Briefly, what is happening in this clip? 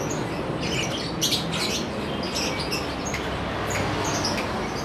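A shop full of caged lovebirds chirping: many short, high calls overlapping at random.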